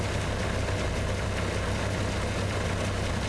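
1990 Jeep Cherokee engine idling steadily.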